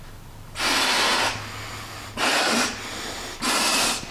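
A Sea to Summit inflatable pillow being blown up by mouth: three puffs of breath into its valve, each under a second long and about a second and a half apart.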